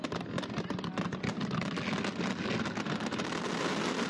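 Dense fireworks barrage: a rapid run of bangs and crackles over a continuous low rumble, the separate bangs giving way to a thicker, more even rumble about halfway through.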